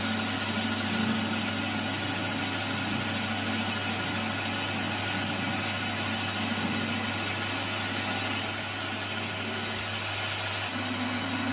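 Capstan lathe running steadily with a hum while its parting-off tool cuts through the rotating bar stock to separate the finished rivet. A brief high squeak about eight and a half seconds in, after which the sound drops slightly.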